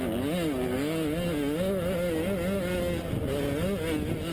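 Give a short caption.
Yamaha YZ125 single-cylinder two-stroke motocross engine ridden hard, its pitch constantly rising and falling as the throttle is opened and rolled off, picked up close from the rider's helmet camera.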